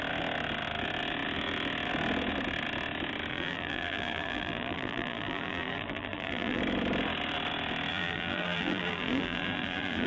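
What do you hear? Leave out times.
KTM 50 mini dirt bike's small two-stroke engine running and revving up and down as it is ridden through slick mud, the revs rising and falling over and over.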